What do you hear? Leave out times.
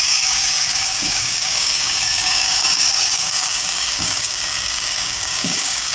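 Chopped onion, tomato and green chillies sizzling in oil in a nonstick frying pan, stirred with a spatula that scrapes and taps against the pan in short irregular clicks.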